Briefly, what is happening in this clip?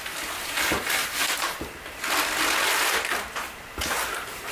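A black plastic rubbish bag rustling and crinkling in irregular bursts as blocks of floral foam are pushed down into the bag-lined pot, with a few light knocks.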